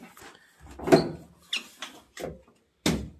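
A run of sharp clicks and knocks from a washing machine's sheet-metal cabinet and plastic fittings being worked by hand during disassembly, with two heavier knocks that carry a dull thud, about half a second in and about two and a half seconds in.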